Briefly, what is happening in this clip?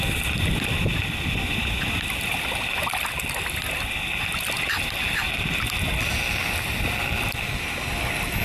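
Steady rush of wind on the microphone and choppy river water splashing close by, aboard a 1993 Kawasaki 650SX stand-up jet ski.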